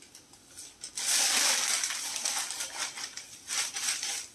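Crisp woven saree fabric rustling and crinkling as it is unfolded and spread out by hand, starting about a second in and coming in waves.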